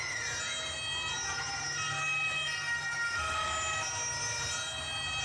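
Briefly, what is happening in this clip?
Recorded soundtrack played over a sound system for a mime act.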